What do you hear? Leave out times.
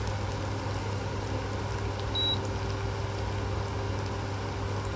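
Sliced shallots, garlic and chili frying gently in oil in a pan: a soft, steady sizzle over a low hum.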